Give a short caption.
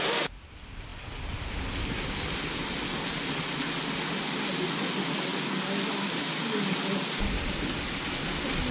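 A thin waterfall splashing down onto rock and a pool, heard up close from beside and behind the falling water: a steady rush of water.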